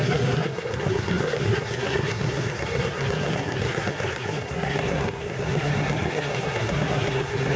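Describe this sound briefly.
Ford F-150's six-cylinder engine idling steadily.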